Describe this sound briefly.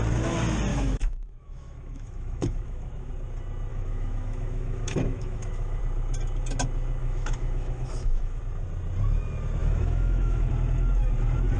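Massey Ferguson 5440 tractor's diesel engine running, heard from inside the cab.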